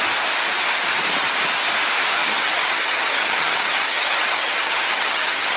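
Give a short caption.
Steady heavy rain: a loud, dense, even hiss, bright rather than deep, with no single drops standing out.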